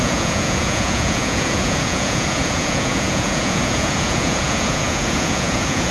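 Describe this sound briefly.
Hayden Falls running high after heavy rain, a wide curtain of water pouring into its plunge pool: a loud, steady rush of falling water.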